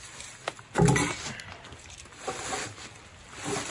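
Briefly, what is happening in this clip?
Firewood logs being handled: wooden knocks as logs strike each other and the ground.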